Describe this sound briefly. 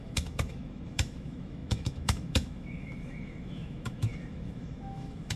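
Keys being pressed on a computer keyboard.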